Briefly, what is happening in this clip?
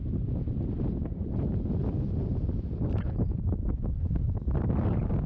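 Strong wind buffeting the microphone: a loud, continuous rumbling gust noise.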